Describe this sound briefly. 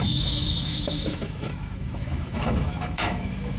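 Knocks and clicks of a plastic jerrycan being handled and a tractor's tank filler cap being unscrewed.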